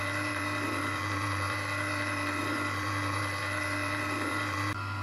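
Small electric ice cream maker's motor running steadily, turning the paddle through caramel ice cream mixture that is thickening as it freezes; a steady hum with a higher whine, dipping slightly near the end.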